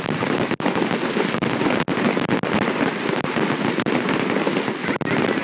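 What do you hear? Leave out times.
Main firework display in full barrage: a dense, continuous wall of shell bursts with no gaps between them. The recording cuts out for an instant several times.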